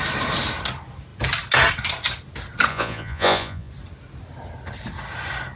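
Small wooden alphabet stamp blocks being handled and set down on a work table: a brief rustle, then a handful of sharp clicks and knocks, the loudest about one and a half seconds in.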